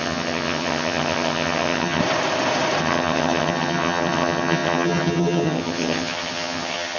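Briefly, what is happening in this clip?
Dodge Caravan engine idling steadily.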